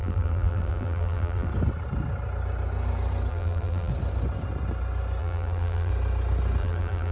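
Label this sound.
diesel engine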